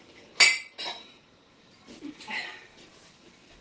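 Dishes clinking: a bowl set down with one sharp, ringing clink a little over half a second in, then a smaller knock just after a second and a few fainter knocks about two seconds in.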